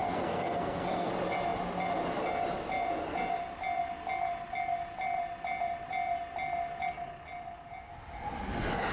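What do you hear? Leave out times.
Japanese level-crossing warning bell ringing in a fast repeating ding throughout, while trains pass on the crossing.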